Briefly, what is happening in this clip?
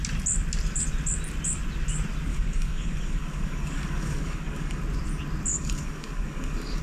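Small songbirds chirping and calling, many brief high chirps with a few quick runs of buzzy repeated notes.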